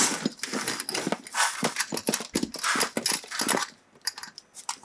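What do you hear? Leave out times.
Steel chain wrapped around a cardboard box clinking and rattling as hands grab and tug at it and its padlock. A few separate taps come first.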